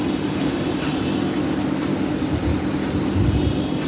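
Thin spiced fish-curry gravy boiling hard in a metal kadai, a steady bubbling hiss. A steady low hum runs beneath it.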